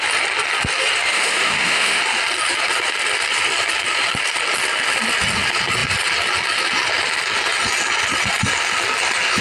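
Cabbage and potatoes frying in a hot wok (kadhai): a steady sizzling hiss with a few sharp pops here and there.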